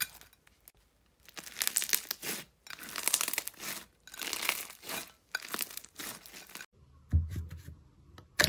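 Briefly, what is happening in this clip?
Slime squished and pressed by hand: a dense, crinkly crackling for most of it, broken by stretches of separate clicks.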